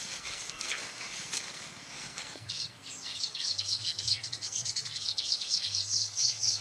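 Footsteps rustling through field plants, then from about two and a half seconds in many small birds chirping rapidly, getting louder near the end.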